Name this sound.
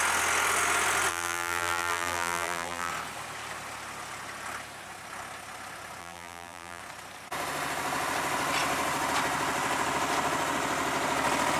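tractor engine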